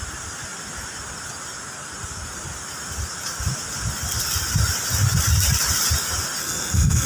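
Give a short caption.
Wooden poles and dry sticks being handled and walked through in dry forest undergrowth.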